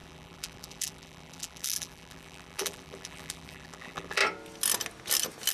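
Metal hand tools clinking and clicking as a socket and ratchet are picked up and fitted to a bolt on a rear brake caliper. Scattered single clicks at first, then a quick run of ringing metallic clinks about four seconds in.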